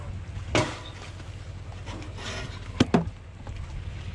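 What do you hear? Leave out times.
Pickup truck engine idling with a steady low hum, with several short, louder knocks and scuffs over it.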